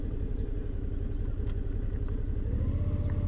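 Motorcycle engine running at low speed, rising slightly in pitch and getting louder about two and a half seconds in.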